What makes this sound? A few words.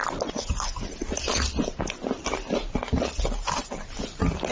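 chocolate shavings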